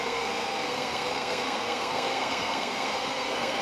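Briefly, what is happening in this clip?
Diesel freight locomotive passing close by.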